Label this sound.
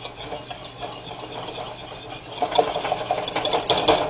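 stirring pot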